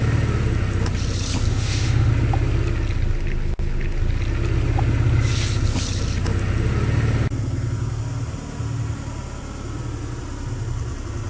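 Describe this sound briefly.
A car engine running at low speed, with tyres rolling slowly and scattered cracks and crunches as the wheels crush objects.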